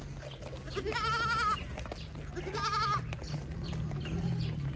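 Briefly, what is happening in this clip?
Beetal goats bleating.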